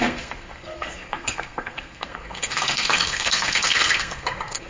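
Cooked, mashed moong dal poured into a pot of cooked sago: a wet sloshing and splattering that starts about halfway through and lasts about two seconds, after a few faint utensil knocks.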